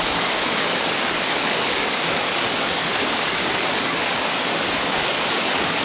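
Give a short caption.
Waterfall: a steady rush of water pouring down over rocks.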